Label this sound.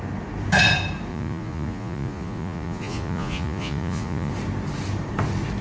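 dishes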